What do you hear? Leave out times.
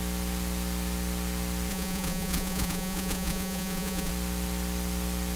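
Steady electrical mains hum with a layer of hiss, unchanging throughout; no other sound comes through.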